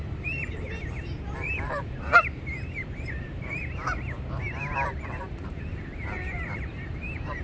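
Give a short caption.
Canada geese calling.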